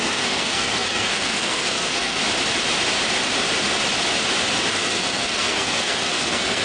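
Steady, even hiss with no distinct sound events.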